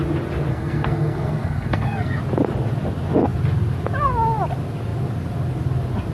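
A cat meowing twice: a short falling meow about one and a half seconds in, then a longer wavering one about three and a half seconds in. A few sharp knocks come between them, the loudest about three seconds in, over a steady low hum.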